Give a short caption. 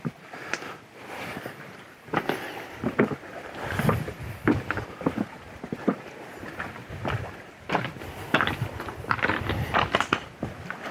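Lake water lapping against a rocky limestone shore.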